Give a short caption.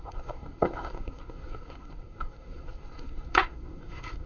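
Close-miked eating sounds: a mouthful of jajangmyeon noodles in black bean sauce being slurped and chewed, with irregular wet mouth clicks and smacks, a few of them sharper and louder.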